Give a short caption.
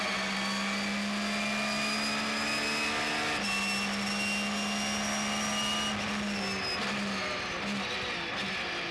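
Porsche 911 GT3 R's flat-six racing engine heard from inside the car at full throttle, climbing in pitch with quick upshifts.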